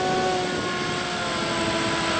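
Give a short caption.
Bixler 3's electric pusher motor and propeller whining steadily in flight under heavy wind rush on the onboard camera's microphone.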